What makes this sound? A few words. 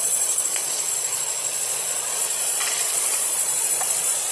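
insects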